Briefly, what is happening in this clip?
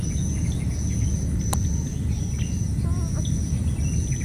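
Insects trilling in a high chorus that pulses at an even rhythm, with a steady thin whine above it, over a low steady rumble; short faint chirps and squeaky calls come and go through it.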